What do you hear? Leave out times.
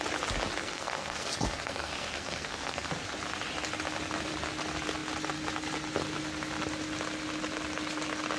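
Light rain falling, a faint patter of scattered drops.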